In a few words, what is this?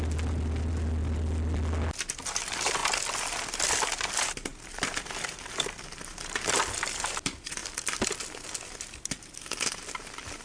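gym chalk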